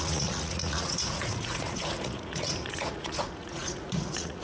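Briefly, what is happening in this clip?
Batter being stirred in a stainless steel bowl: a utensil clicks and scrapes against the metal bowl many times, irregularly, through the thick cheese-and-egg mixture.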